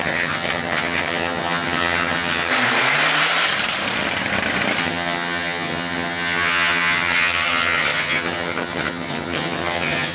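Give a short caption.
Mitsubishi Lancer Evo IX Group N rally car's turbocharged four-cylinder engine driven hard, its pitch climbing and falling again and again through gear changes and lifts.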